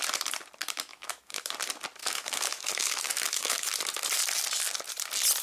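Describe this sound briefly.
Plastic snack bags of puffed corn snacks crinkling as they are handled and squeezed, in irregular bursts.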